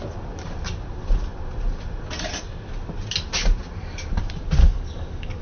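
Handling noise from small skincare containers and packaging: scattered rustles and light clicks and knocks, with a few soft thumps about one, three and a half and four and a half seconds in.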